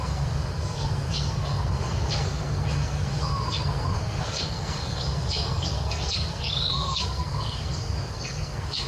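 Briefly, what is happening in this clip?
Birds calling.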